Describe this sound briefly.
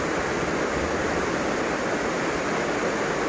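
Heavy rain pouring steadily, a dense even hiss of downpour.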